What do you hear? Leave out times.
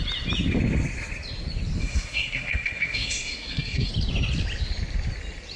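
Several small birds singing in a flooded forest.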